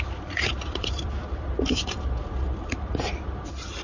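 Pokémon trading cards being handled: a few faint, short snaps and slides of card stock as cards are moved through a stack, with a faint low hum underneath.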